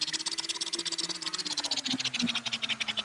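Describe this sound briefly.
Plastic spirograph wheel rolling fast around the inside of a large toothed ring, its gear teeth clicking in a rapid rattle with the pen scraping on paper.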